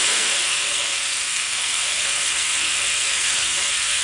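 Food going into a pan of hot oil: a loud sizzle that starts suddenly and holds as a steady hiss of frying and steam.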